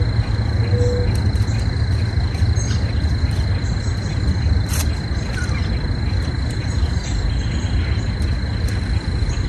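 An insect trilling on one steady high tone, unbroken throughout, over a low background rumble. A few faint clicks of garden snips cutting flower stems.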